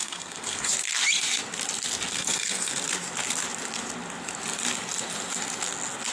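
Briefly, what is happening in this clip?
Clear plastic stretch wrap crinkling and crackling as it is cut with scissors and pulled away from foam packing blocks. The crackles come in irregular bursts.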